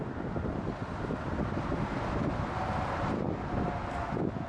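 A steady engine rumble mixed with wind buffeting the microphone, with a faint thin whine joining in about halfway through.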